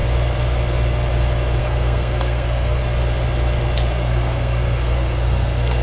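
A steady low machine hum under a faint even hiss, with two faint clicks partway through.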